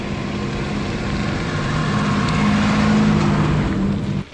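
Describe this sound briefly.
Motorcycle riding on the road: the engine runs with a steady hum under the rush of wind and road.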